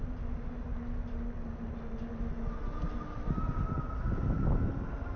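Lectric XP 2.0 electric bike in motion: wind buffeting the microphone and rolling rumble, with a steady motor whine that moves to a higher pitch about three seconds in.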